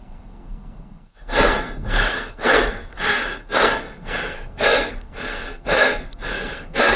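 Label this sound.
breathing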